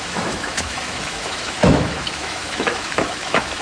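Steady heavy rain falling, with scattered sharp drips and splashes over it, the loudest about two seconds in.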